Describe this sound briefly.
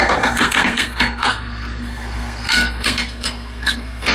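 Two metal spatulas chopping and scraping crushed biscuits and cream on a stainless-steel ice-cream-roll cold plate: quick metallic taps and clicks.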